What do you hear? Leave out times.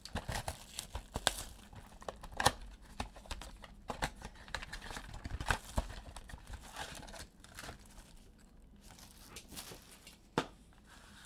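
Plastic wrap and foil packs of trading cards being torn open, with crinkling wrapper noise and cards being handled.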